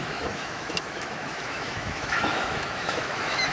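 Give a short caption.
Walruses swimming and splashing in the sea at close range, water churning, with short honking calls.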